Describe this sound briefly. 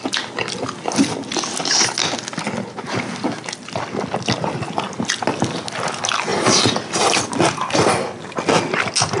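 Close-up eating sounds of roasted chicken legs being bitten, torn from the bone and chewed: many short clicks, smacks and crunches.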